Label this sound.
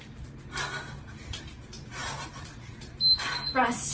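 breathing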